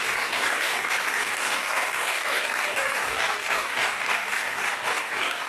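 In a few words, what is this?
audience applause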